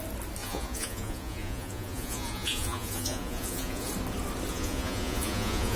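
Fingers squelching and mixing cooked rice with dal on a stainless steel plate: wet squishing with small scattered clicks, and a sharper click about two seconds in.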